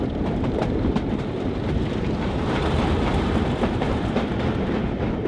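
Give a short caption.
Class 31 diesel locomotive heard from the coaches behind it, its engine working with a deep, steady note and a high whine.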